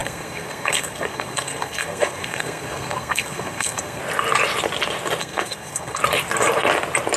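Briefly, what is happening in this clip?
A person chewing and biting into food: irregular sharp crunches of raw onion rings and chewing of puri with mutton curry, on and off throughout.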